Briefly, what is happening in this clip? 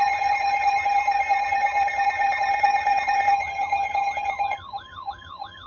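Several NOAA weather radios sounding their alert alarms at once for a flash flood warning: a loud rapid beeping layered with a repeating siren-like sweep.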